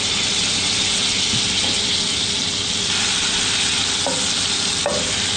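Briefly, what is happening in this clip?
Butter melting and sizzling in a stainless steel skillet while a slotted wooden spoon stirs it, with a few light taps of the spoon against the pan.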